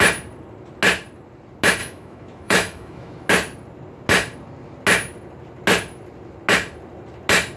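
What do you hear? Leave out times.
Blacksmith's hand hammer striking red-hot high-carbon steel on an anvil, drawing out a square taper for a punch.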